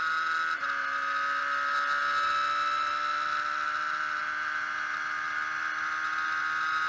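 Radical SR8's V8 engine at full throttle, heard onboard: about a second and a half in a quick upshift into sixth gear briefly dips the sound and drops the pitch, and then the note climbs slowly as the car gains speed.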